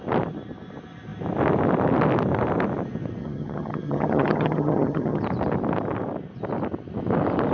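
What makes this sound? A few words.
wind noise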